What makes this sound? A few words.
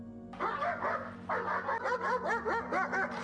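dog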